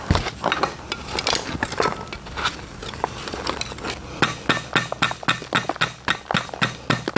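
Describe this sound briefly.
A metal scraper chipping and scraping hard dried mud, an insect nest, out of an old carburetor.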